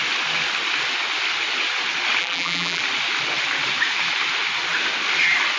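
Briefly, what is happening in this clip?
Small waterfall pouring down a rock face into a pool, a steady rush of falling water.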